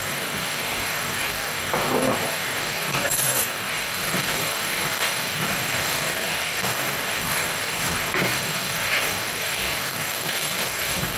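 Beef mince and chopped vegetables sizzling as they fry in a pan, stirred with a spatula that scrapes and taps against the pan now and then. A sharp knock about three and a half seconds in is the loudest sound.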